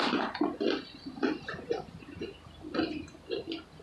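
Two people chewing crunchy blueberry yogurt-coated pretzels: a string of irregular crunches, loudest at the start.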